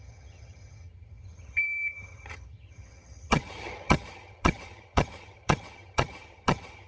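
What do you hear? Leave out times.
A shot timer gives one short, high start beep.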